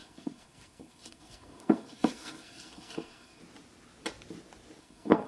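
Silicone spatula stirring flour into chocolate batter in a glass mixing bowl: soft scraping with several irregular knocks of the spatula against the glass.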